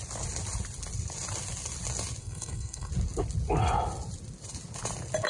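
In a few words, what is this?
animal, grill tongs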